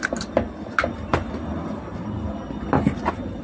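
Light clicks and taps of a small plastic plug adapter being handled, with one sharper knock about two and a half seconds in as it is set down on the bench. Plastic wrapping starts to rustle near the end.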